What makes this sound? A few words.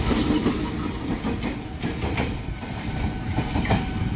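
diesel locomotive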